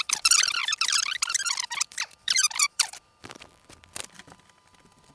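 Sped-up audio of the 200X time lapse: a rapid, high-pitched squeaky chatter that stops about three seconds in, followed by a few faint clicks over a thin steady tone.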